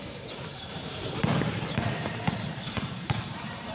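A basketball bouncing on a hard court floor: about five dribbles at uneven spacing, the loudest about one and a half seconds in.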